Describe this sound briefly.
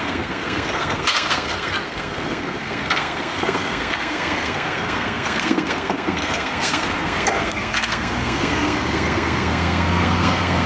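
Heil Durapack automated side-loader garbage truck running at the curb, with several sharp metallic clunks.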